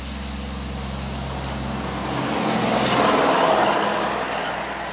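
A road vehicle passing by: its noise swells to a peak about three seconds in and then fades, over a steady low hum.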